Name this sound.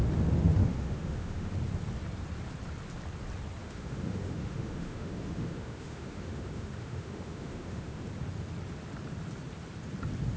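thunderstorm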